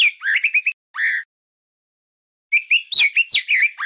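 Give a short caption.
Young male white-rumped shama singing.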